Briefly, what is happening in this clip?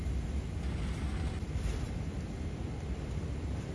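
Boeing 777-300ER cabin noise during the takeoff roll: a loud, steady low rumble of the engines at takeoff power and the landing gear rolling on the runway.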